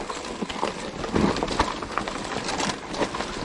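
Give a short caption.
Mountain bike rolling fast down a rocky trail: tyres crunching over stones and the bike rattling, with irregular knocks and clatter.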